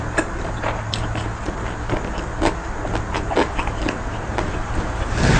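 Close-miked chewing of shrimp and squid in a wet, spicy seafood salad: scattered wet mouth clicks and smacks. A short, louder rustling noise comes near the end, over a steady low hum.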